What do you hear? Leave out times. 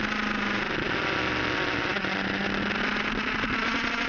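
Sports motorcycle engine running loud at road speed, heard from a camera on the bike.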